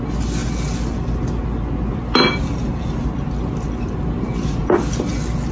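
Glass mason jar clinking against a glass bowl twice, a sharp ringing clink about two seconds in and a lighter one some two and a half seconds later, as dried rose petals are scooped into the jar.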